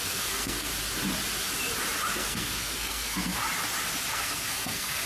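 Steady hiss of a robotic car-body assembly cell, with short knocks and clunks at irregular intervals from the robots and fixture working on a sheet-metal part.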